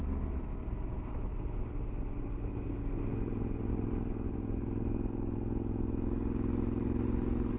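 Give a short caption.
Yamaha Super Ténéré XT1200Z's parallel-twin engine running steadily at cruising speed, with wind rushing over the microphone.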